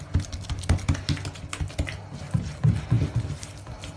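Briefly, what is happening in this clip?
A hand patting and smoothing a ball of bran bread dough in a glazed earthenware bowl, coating its surface with olive oil: a run of irregular soft pats and slaps.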